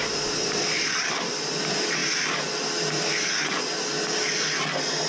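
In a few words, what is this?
vacuum cleaner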